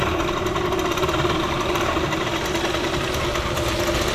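Suzuki FZ50 moped's small single-cylinder two-stroke engine running steadily, heard close up from the handlebars, with a steady hum over a rumbling noise.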